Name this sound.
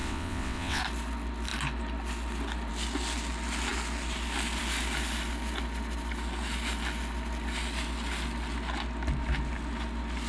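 chewing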